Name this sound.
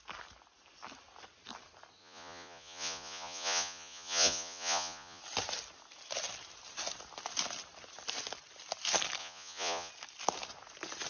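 footsteps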